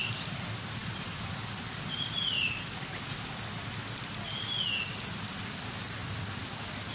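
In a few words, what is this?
animal call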